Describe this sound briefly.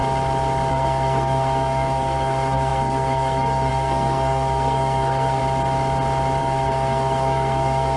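Steady electrical or motor hum with several steady whining tones over it, unchanging throughout.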